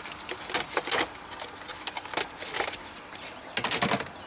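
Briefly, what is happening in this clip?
Plastic top cover of a VW 2.0 TSI engine being pulled off its mounts by hand: a string of plastic clicks and rattles.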